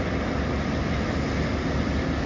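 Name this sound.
construction machinery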